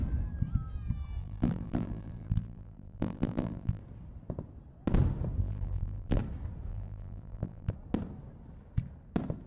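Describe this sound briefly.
Fireworks display.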